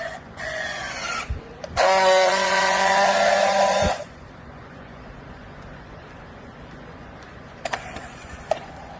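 Battery-powered handheld strapping tool working on a plastic strap around a clothes bale: a short, uneven motor whine, then a loud steady buzz for about two seconds that cuts off abruptly, the tensioning and friction-welding of the strap. Two sharp clicks follow near the end.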